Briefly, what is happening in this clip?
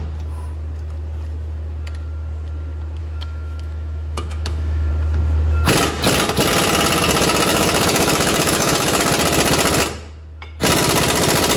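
Impact wrench hammering out the two 17 mm caliper bracket bolts on a front brake.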